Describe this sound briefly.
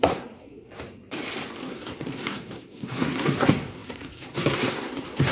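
Scissors snipping through a plastic courier mailer and the packing tape on a cardboard box, with irregular crinkling of plastic and rustling of cardboard as the package is opened.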